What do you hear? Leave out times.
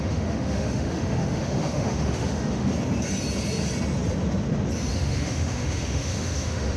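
Freight cars of a manifest train rolling past close by: a steady rumble of steel wheels on rail.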